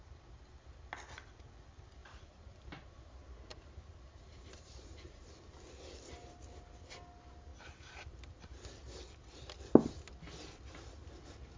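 Hands placing rosemary sprigs on a raw whole duck in a cast-iron pot: soft rubbing and handling with scattered small clicks. One sharp knock with a brief ring about nine and a half seconds in is the loudest sound.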